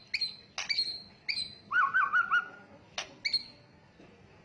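White-rumped shama (murai batu) giving its 'kretekan' calls: a string of short, sharp, high chips, with a brief wavering warbled phrase about two seconds in.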